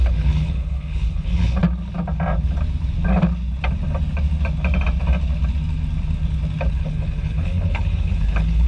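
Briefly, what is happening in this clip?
Off-road vehicle's engine running at low trail speed with a steady low rumble, under frequent clattering knocks and rattles as it crawls over the rough dirt trail.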